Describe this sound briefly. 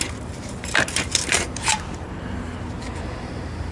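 Sharp plastic-and-metal clicks and knocks of a clutch alignment tool being worked into the splined hub of a clutch friction disc as the disc is handled against another disc.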